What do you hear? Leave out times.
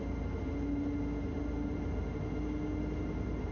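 Train running at low speed, heard from inside its driver's cab: a steady rumble with a whine that slowly rises in pitch as it gathers speed.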